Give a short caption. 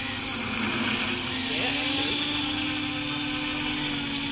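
Two electric motors of a small 3D-printed RC bi-copter spinning its propellers up, a steady buzzing whine that climbs slowly in pitch and grows louder.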